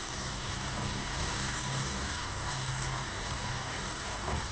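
Sliced onion frying in oil in a small saucepan, a steady sizzle, as it is stirred with a spatula while it browns for a tadka.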